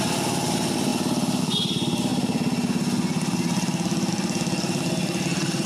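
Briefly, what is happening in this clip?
A small engine idling steadily with an even, rapid low pulse.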